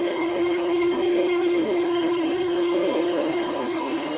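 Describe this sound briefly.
RTI Nano 30 RGB laser projector running: a steady hum with one strong tone. The noise comes from the projector's ventilator that keeps moisture off its output window.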